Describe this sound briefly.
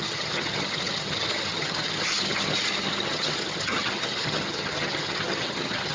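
Eggplant and minced pork sizzling steadily as they are stir-fried in a stainless steel pan with wooden chopsticks, with a few sharp clicks along the way.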